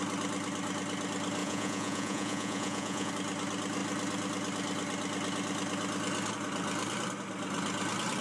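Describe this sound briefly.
Two-stroke Detroit Diesel truck engine running steadily at idle.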